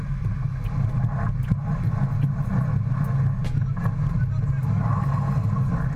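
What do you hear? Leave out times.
Wind buffeting a deck-mounted camera's microphone aboard a yacht under sail, a steady low rumble with the rush of water alongside. Crew voices come through faintly now and then, and there are occasional sharp clicks.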